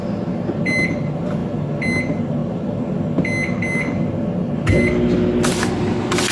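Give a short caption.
Microwave oven keypad beeping several times as buttons are pressed.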